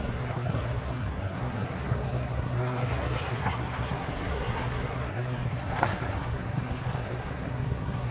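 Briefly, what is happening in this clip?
Sea-port ambience: a boat's engine running with a steady low hum over an even wash of water noise, with a few brief sharp sounds.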